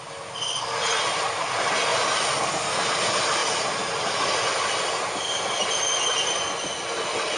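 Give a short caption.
Level-crossing warning bell ringing.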